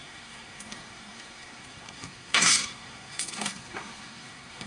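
Small metal tools and a phone frame handled and set down on a workbench mat. A few light clicks, with one short, louder clatter about halfway through that is the loudest sound, then a few more clicks.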